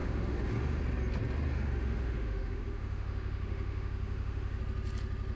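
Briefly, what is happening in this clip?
Motorcycle engine running as the bike is ridden along a dirt track.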